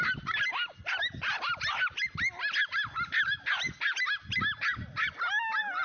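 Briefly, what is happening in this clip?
Several dogs barking and yapping in a rapid, continuous stream.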